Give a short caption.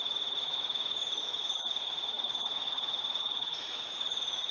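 Steady high-pitched drone of insects.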